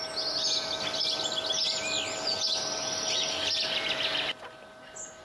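Small songbirds chirping and twittering in quick, busy calls, cutting off abruptly about four and a half seconds in to a faint background.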